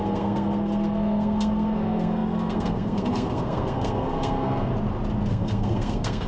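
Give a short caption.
Turbocharged flat-four engine of a 2002 Subaru Impreza wagon rally car, heard from inside the cabin, revving up and dropping back again and again through gear changes at full pace on a gravel stage. Gravel constantly clicks and pings against the car's underbody.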